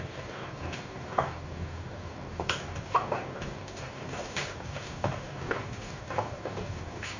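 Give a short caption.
A spoon scraping and knocking against a dish while raw chicken pieces are stirred with seasoning powder.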